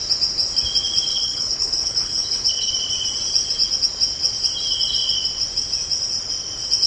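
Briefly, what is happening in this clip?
Insect chorus: a steady high, finely pulsing trill.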